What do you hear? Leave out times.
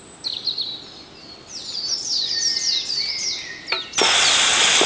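Birds chirping against a quiet background.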